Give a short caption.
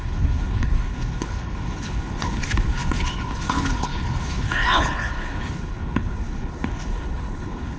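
Tennis balls struck by rackets and bouncing on an outdoor hard court during a doubles rally.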